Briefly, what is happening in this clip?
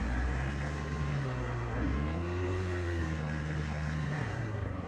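An all-terrain vehicle engine running under way.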